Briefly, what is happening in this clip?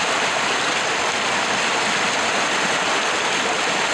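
Rain-swollen floodwater rushing fast down a narrow channel: a steady, unbroken rush of churning water.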